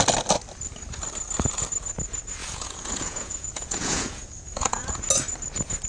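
Plastic toy trucks scraping and clattering over dry dirt as they are pushed and handled, with scattered small clicks and knocks. A faint steady high pulsing tone runs underneath.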